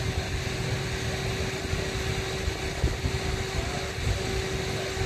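Steady low rumble with a constant mid-pitched hum, as from machinery running.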